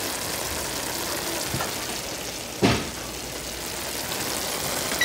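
Ground beef with mushrooms and onions sizzling faintly in a cast-iron skillet, with one sharp knock about three seconds in.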